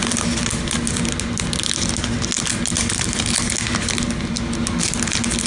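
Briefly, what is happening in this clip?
Clear plastic sleeve crinkling and crackling as it is peeled open and a stack of paper die cuts is pulled out and handled.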